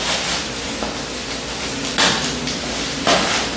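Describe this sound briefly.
Bubble wrap and plastic crinkling and rustling as they are handled and pulled at, with several sharp clicks scattered through.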